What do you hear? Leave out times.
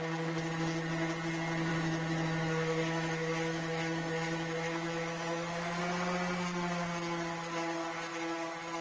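Electric random-orbit palm sander with 220-grit paper starting up.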